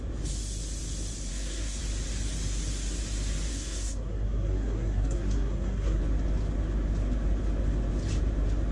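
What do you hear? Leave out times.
Compressed-air paint spray gun hissing in three long bursts as it is triggered on and off, coating a car body. A steady low rumble runs underneath the whole time and swells a few times.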